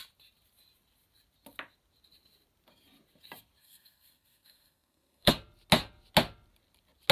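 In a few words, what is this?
mallet and chisel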